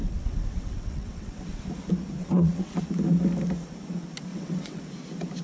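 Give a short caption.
Scattered knocks and clunks of gear against a plastic fishing kayak.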